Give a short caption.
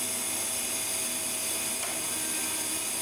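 Steady whirring hum with a strong high hiss from a running Mazak Quick Turn Smart 200M CNC lathe, holding level throughout.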